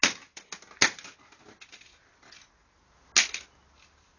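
Hammer blows on an Xbox hard drive lying on concrete, smashing it. There are three sharp strikes, two within the first second and one about three seconds in, with small clicks and rattles between them.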